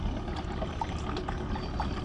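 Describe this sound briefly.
Steady low drone of a boat motor running.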